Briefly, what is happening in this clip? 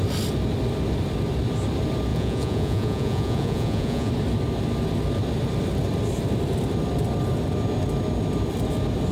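Steady cabin roar of an Embraer 190 airliner in flight, the noise of its twin GE CF34 turbofans and the airflow past the fuselage.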